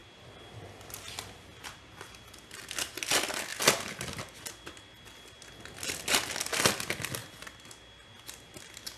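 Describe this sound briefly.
Foil wrappers of 2021 Panini Select Baseball card packs being torn open and crinkled by hand.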